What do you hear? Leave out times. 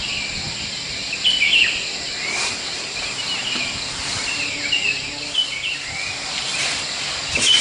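Songbirds chirping over and over in the open air, over a steady high-pitched whine.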